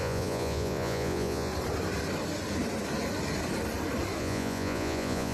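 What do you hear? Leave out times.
Propane weed-burner torch running with a loud, steady rush of flame as it heats and shrinks plastic boat shrink wrap.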